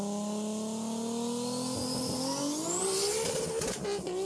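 A car's engine held at high revs through a burnout, its pitch climbing slowly, with the rear tyres spinning in smoke. A thin high whine rises over it about halfway through, and the engine note turns rougher near the end.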